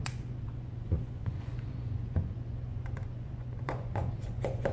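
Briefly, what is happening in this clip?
Small, scattered clicks and taps of a precision screwdriver and tiny metal parts of an iPhone 6 display assembly being handled and set down on a work mat.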